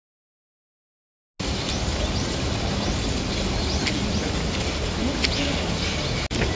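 Dead silence for about the first second and a half, then outdoor ambience: a steady background hiss with birds chirping over it, briefly cut out near the end.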